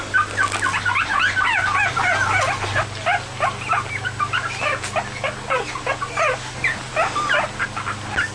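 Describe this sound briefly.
Young Yorkshire terrier puppies whimpering and squeaking in short, high cries, with scattered small clicks and rustles.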